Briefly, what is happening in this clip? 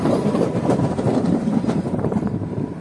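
A Newag Impuls 45WE electric multiple unit rolls past close by on the station track.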